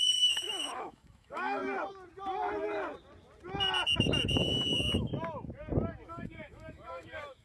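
Two shrill blasts of a coach's whistle, each about a second long and about four seconds apart, with players shouting between and after them.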